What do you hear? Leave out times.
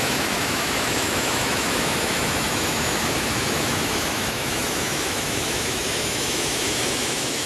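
Homemade jet engine running steadily on its test stand: a loud, even rushing noise with a faint high whine that drifts slowly in pitch.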